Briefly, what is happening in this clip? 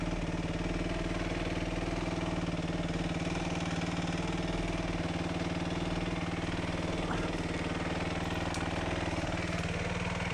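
Suzuki RM-X450Z dirt bike's single-cylinder four-stroke engine running steadily, its pitch barely changing, as the bike is ridden slowly over rough trail.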